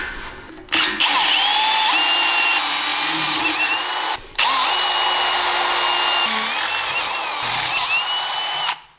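A cordless drill bores a 23/64-inch hole through a steel sprocket. There are a few short starts first, then steady drilling with the bit squealing as it cuts, a brief pause near the middle, and an abrupt stop just before the end.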